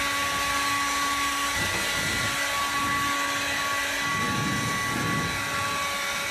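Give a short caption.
DeWalt cordless leaf blower running steadily with a high whine.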